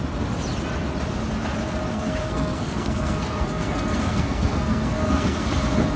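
Small stand-on floor-cleaning machine running, a steady motor hum with a faint whine, growing a little louder as it comes close. A soft knock right at the start.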